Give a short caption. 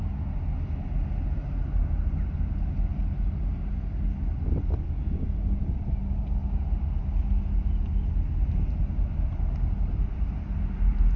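Steady low rumble of a large container ship's and a harbour tug's engines across the water, with a low hum that fades in and out.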